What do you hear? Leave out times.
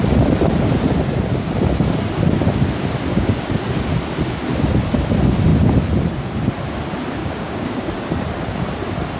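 Flood-swollen stream rushing steadily over a low concrete weir, the high water a typhoon has left.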